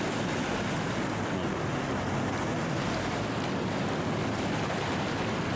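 Sea surf washing over shoreline rocks and up a sand-and-pebble beach, a steady rushing without a break.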